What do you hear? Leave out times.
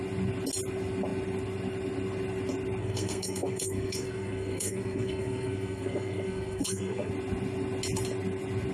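A knife and fork clinking and scraping on a china plate while cutting a fried fish patty into strips: irregular sharp clicks, sometimes several in quick succession, over a steady low hum.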